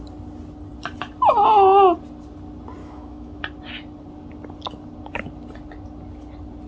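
A small dog whines once, a wavering cry just under a second long that slides down in pitch. A few light clicks and taps come before and after it.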